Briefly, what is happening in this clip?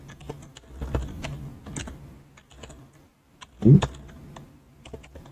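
Computer keyboard being typed on in quiet, sparse keystrokes.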